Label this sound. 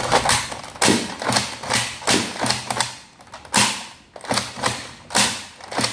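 toy blaster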